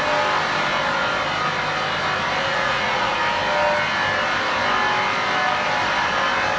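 Vacuum emulsifier mixer's motors running: a steady mechanical drone with faint whining tones, holding an even level.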